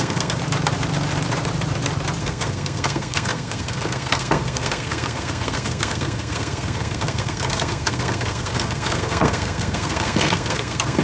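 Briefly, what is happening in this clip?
Juki industrial sewing machine stitching: a short burst.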